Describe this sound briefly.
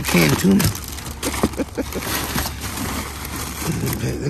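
Plastic bags, candy wrappers and cardboard boxes crinkling, rustling and knocking as gloved hands sort through packaged Easter candy, with voices talking on and off over it.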